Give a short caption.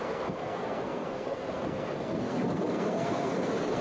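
Heavy ocean surf breaking, with wind buffeting the microphone.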